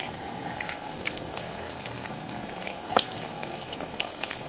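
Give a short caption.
Toy poodle puppies chewing treats: irregular small crunching clicks, some sharper than others, over a steady background hiss.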